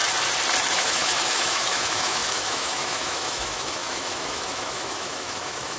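A steady stream of boiling water poured into a hot pan of frying chicken hearts, gizzards and onion, splashing and sizzling as it hits the pan, easing off slightly toward the end.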